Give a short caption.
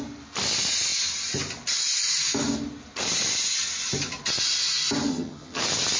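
Fully automatic hot foil stamping machine printing on ribbon and cycling by itself: a quick run of repeated hisses.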